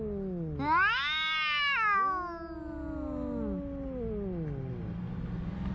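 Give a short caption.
Two cats, an orange-and-white cat and a colourpoint cat, yowling at each other in a threat standoff before a fight: long low howls that slide up and down in pitch, overlapping.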